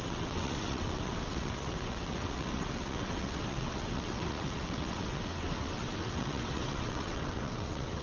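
Steady rush of river water pouring over a dam spillway and running through the shallows, an even noise with no breaks.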